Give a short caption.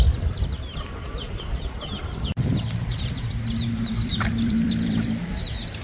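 A flock of free-roaming chickens with little chicks, giving many rapid, high, short downward chirps that overlap throughout, over a low rumble.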